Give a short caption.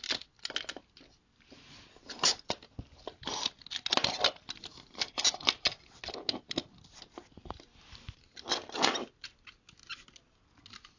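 Plastic toys, a toy train engine among them, handled close to the microphone: irregular scraping, rubbing and clicking in bursts with short pauses between.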